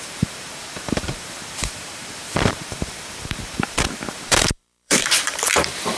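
Small objects being handled on a desk: scattered clicks and knocks, with a loud handling crackle just before the middle. Right after it the sound drops out completely for a moment.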